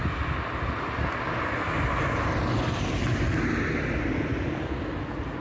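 A car passing on the road, its tyre and engine noise swelling to a peak midway and then fading, with wind buffeting the microphone.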